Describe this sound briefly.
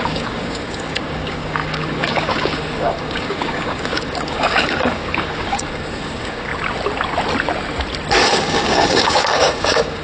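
Kayak paddling on a lake: the paddle dipping and water splashing and dripping at irregular intervals.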